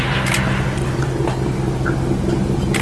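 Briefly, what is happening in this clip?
A steady low mechanical hum with a few short, sharp crackling clicks.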